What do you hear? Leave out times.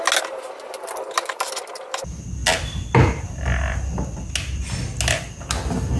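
Scattered clicks, taps and light rattles of plastic parts and wires being handled as a rocker switch and a control knob are fitted into a PVC panel.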